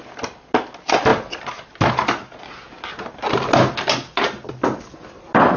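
Hands opening a cardboard toy box and pulling out a plastic carrying case. There is a string of irregular scrapes, rustles and knocks, with the loudest knocks about two-thirds of the way in and near the end.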